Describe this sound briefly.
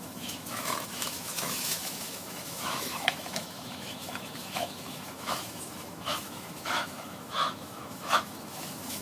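A dog playing tug with a rope toy hung from a tree, panting in short breaths, with scattered sharp clicks and scuffs as it jumps and pulls.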